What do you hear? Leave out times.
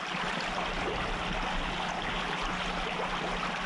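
Shallow stream running over a rocky riffle: a steady, even rush of water.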